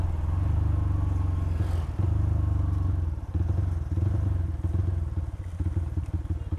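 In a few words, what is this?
motorcycle exhaust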